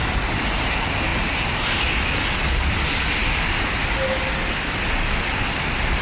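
Heavy rain falling, a steady even hiss, over a low uneven rumble.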